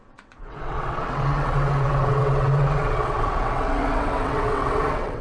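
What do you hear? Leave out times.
Homemade CNC router's servo motors driving the axes through rapid moves at 250 inches per minute.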